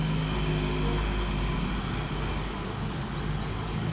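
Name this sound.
vehicle engine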